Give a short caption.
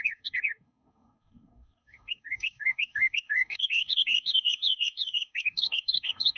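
Sooty-headed bulbul (kutilang) singing in full voice: three long bouts of rapid chirping notes, separated by short pauses.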